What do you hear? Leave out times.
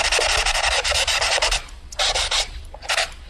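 Pencil drawing fast on paper: quick scratchy strokes.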